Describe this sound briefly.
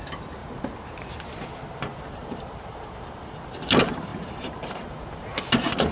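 Folding mini shelf with a stainless steel scissor frame and wooden slats being handled.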